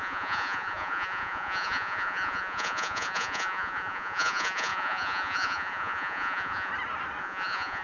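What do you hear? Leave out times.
A large flock of greater white-fronted geese calling in flight: a dense, unbroken chorus of many overlapping goose calls. Several short bursts of rapid clicking cut in over it.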